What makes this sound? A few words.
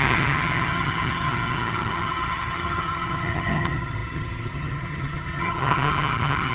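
snowmobile engine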